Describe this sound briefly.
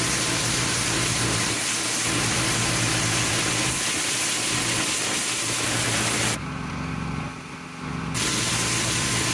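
Petrol-engined pressure washer blasting a drive: a steady loud hiss of the high-pressure spray from the lance over the even hum of its Honda GX390 engine.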